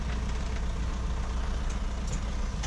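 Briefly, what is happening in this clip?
A truck's engine and road noise heard from inside the cab while driving.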